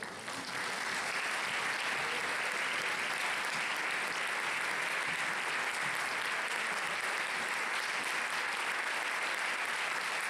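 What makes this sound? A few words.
audience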